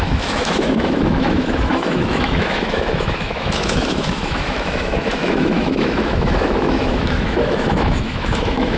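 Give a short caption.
Mountain bike rolling down rough dirt singletrack: continuous tyre noise on dirt and gravel, with frequent clattering knocks as the bike jolts over rocks and bumps, and a few brief hisses.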